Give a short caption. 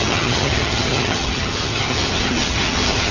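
5 cwt Massey power hammer and gas forge running with a steady low drone.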